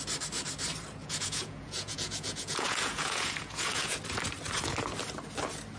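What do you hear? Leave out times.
Hand sanding a stripped wood-veneer cabinet door with a sanding sponge: quick back-and-forth scratching strokes.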